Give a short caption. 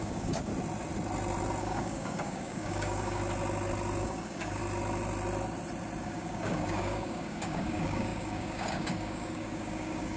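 JCB 3DX backhoe loader's diesel engine running under load while the backhoe digs, its level rising and falling.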